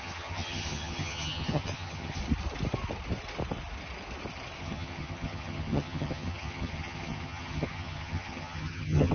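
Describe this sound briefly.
Wind buffeting the microphone of a camera on a moving bicycle, with rumbling road and tyre noise and small knocks from the ride.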